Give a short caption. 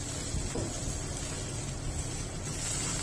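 Gas stove burner flame running with a steady low rush under a wire grill rack, with a faint sizzle from chicken gizzards roasting over it. A few sharp metal clicks.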